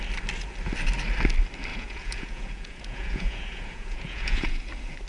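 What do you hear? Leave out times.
Snow hissing under a rider sliding downhill through deep powder, swelling and easing with each turn, over a steady low wind rumble on the microphone.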